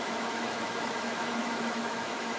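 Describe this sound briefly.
Running laboratory equipment: a steady whir and hum with several fixed tones over a constant hiss, unchanging throughout.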